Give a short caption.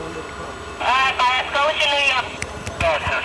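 Indistinct voices of several people talking in the street, heard in a few short stretches over a steady low hum.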